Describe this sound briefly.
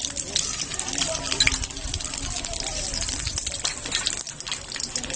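Nigella seeds (kalonji) sizzling and crackling in hot mustard oil in an aluminium kadai, with dense irregular pops, while a steel spoon stirs them.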